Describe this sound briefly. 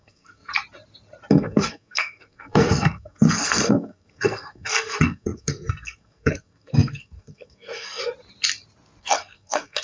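Close-miked eating: crisp fried papad crunched between the teeth.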